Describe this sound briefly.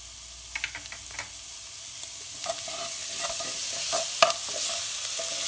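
Chicken pieces and onions frying in a nonstick pan with ginger-garlic paste just added.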